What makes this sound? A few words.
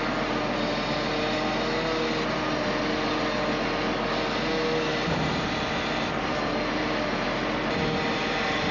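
log loader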